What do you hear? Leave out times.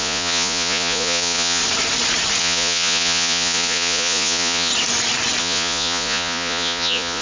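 Electric bicycle rolling along a path: a steady hiss of tyres and wind with a faint steady motor whine. Birds chirp now and then.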